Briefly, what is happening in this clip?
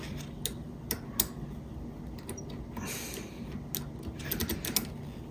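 Small hand ratchet clicking in irregular runs of sharp ticks as it is worked back and forth, loosening a tight mounting-plate screw on a bicycle disc-brake caliper.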